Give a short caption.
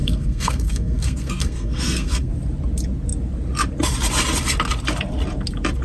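A person chewing food close to the microphone: many soft wet mouth clicks and small crunches, over a steady low hum.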